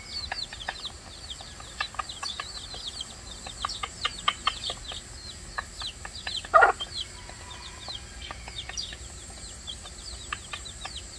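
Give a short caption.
A hen and her chicks feeding.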